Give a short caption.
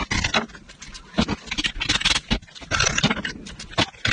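Irregular metallic clicks, clinks and scrapes of hand tools and parts being worked on a Toyota differential centre at the bench.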